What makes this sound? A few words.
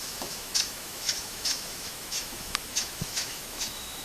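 clicks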